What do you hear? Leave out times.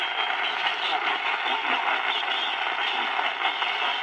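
Weak AM radio reception from the speaker of an Eton Traveller III portable radio: a steady band of static and hiss with faint, garbled broadcast voice under it.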